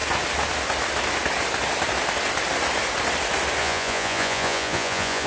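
Heavy battle ropes swung in an hourglass pattern, sliding and slapping across artificial turf: a steady, dense rustling hiss.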